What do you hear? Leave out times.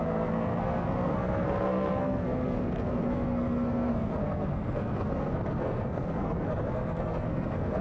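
Motorcycle engine under way with wind rushing over the microphone.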